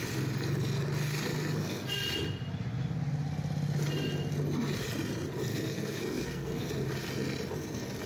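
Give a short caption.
A buffalo being hand-milked: streams of milk squirting repeatedly into a steel bucket.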